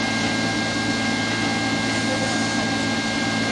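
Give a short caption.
Steady in-flight cabin noise of a Boeing 767-300ER after takeoff: the jet engines' even drone and rushing air, with a couple of steady high whining tones running through it.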